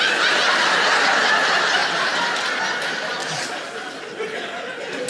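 Theatre audience laughing at a punchline. The laughter is loud at first and dies down gradually over several seconds.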